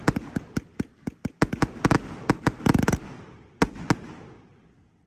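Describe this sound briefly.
FTS 'Pale Girl' 185-shot firework cake firing its closing shots.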